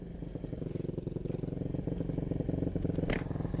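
Supermoto motorcycle engine idling steadily, fading in and growing louder. A short hiss sounds near the end.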